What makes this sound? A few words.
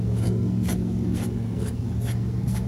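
hum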